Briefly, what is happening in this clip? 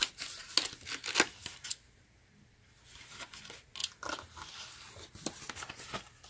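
Cardboard-and-plastic blister packaging of a Hot Wheels car being torn and crinkled open by hand.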